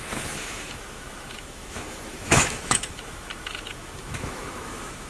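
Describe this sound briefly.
Embroidered satin souvenir jackets (sukajan) on a clothes rail being pushed aside and brushed against one another: soft rustling of the fabric with small clicks.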